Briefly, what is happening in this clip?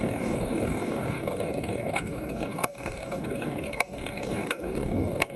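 Wind rushing over a handlebar-mounted camera on a moving trail-a-bike, a steady dense noise, mixed with riding noise from the bike: frequent small clicks and knocks.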